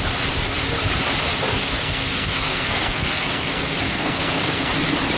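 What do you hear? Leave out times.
Steady sizzling hiss of a large wok of flat noodles with bean sprouts and chives frying over high heat while being stirred.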